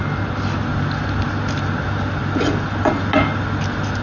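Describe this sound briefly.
Wooden spoon knocking against a frying pan of raw shrimp.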